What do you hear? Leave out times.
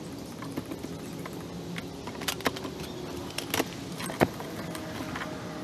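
Camouflage nylon pouches and gear being handled on a table: a handful of sharp clicks and clacks from their fittings, over a steady low hum.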